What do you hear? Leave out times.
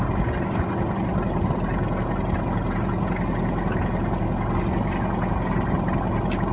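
Motorboat engine running at a steady, even speed, a constant hum that doesn't change.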